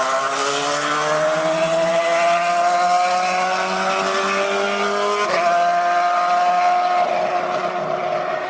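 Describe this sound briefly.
Indy car engine running in the pit.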